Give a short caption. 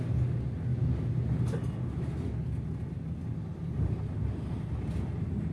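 Running noise of a moving passenger train: a steady low rumble of the wheels on the rails.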